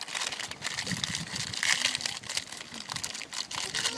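Plastic snack packet crinkling and crackling as it is handled, a dense, irregular run of crackles.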